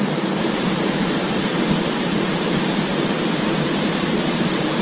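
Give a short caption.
Steady rushing noise with no distinct events.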